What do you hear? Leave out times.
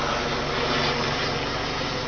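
Electric motors and geared coaxial rotors of a Flying Gadgets T43 RC toy helicopter in flight, a steady whine whose pitch wavers up and down with the throttle.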